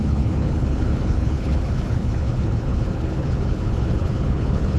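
Steady deep rumble of engine and road noise heard from inside a moving vehicle.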